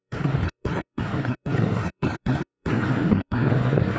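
Steady engine and road rumble inside a car driving slowly, chopped by repeated abrupt dropouts to dead silence every half second or so, as if the recording is glitching.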